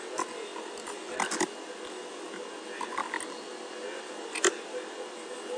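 Computer keyboard keys clicking as someone types, in short irregular runs of faint keystrokes over a low steady hum.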